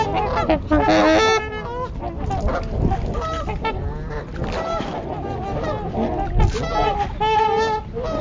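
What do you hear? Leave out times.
A flock of Canada geese and trumpeter swans calling on the water: many overlapping honks throughout.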